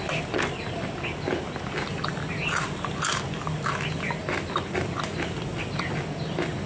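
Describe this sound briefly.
Close-up crunching and chewing of raw green chillies: sharp, crisp crunches one after another between quieter chewing.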